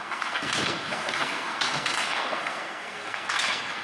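Ice hockey play: skate blades scraping across the ice, with several short, sharp scrapes and knocks.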